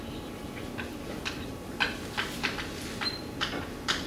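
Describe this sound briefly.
Chalk writing on a blackboard: short, irregular taps and scratchy strokes as letters are written.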